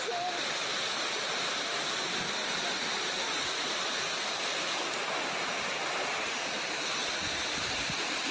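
Waterfall rushing steadily, an even wash of water noise.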